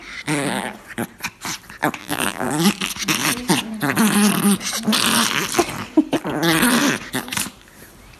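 Pomeranian growling in play while mouthing and biting at a hand, a run of wavering growls that stops near the end.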